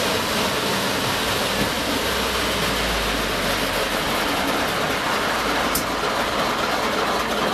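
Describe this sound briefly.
WWII-era Marine LVT amphibious tractor running as it drives, heard from on board: a loud, steady engine and drive noise.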